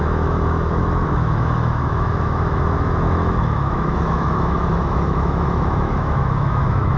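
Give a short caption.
Motorcycle engine running steadily while riding in city traffic.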